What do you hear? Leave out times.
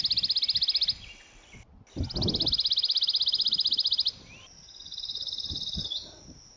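Recorded pine warbler songs.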